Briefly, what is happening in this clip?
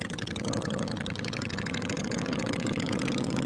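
Honda Magna's V4 engine pulling away from a stop, its note rising steadily as the motorcycle gathers speed.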